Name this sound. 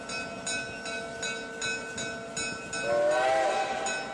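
locomotive horn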